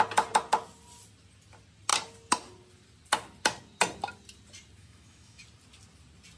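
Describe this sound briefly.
Impact wrench on a bolt of an old engine: a brief whir that winds down in pitch.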